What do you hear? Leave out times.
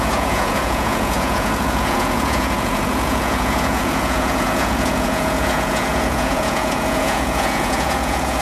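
Tractor engine running steadily with a tractor-mounted ASA-LIFT GB-100 green bean harvester at work, a steady whine over the drone of the machinery.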